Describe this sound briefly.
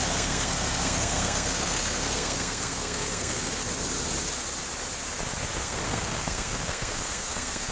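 A tractor-driven tokri-model cutter thresher running while it threshes ajwain: the tractor's diesel engine runs steadily under the rushing, rattling noise of the drum, belts and sieve.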